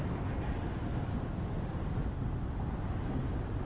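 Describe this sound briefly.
Steady wind rush on the microphone mixed with road and traffic noise while riding along a busy city road among cars and motorbikes.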